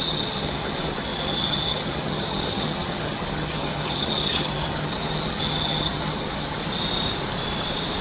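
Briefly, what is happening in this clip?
Evening insect chorus: a steady, unbroken high-pitched trill.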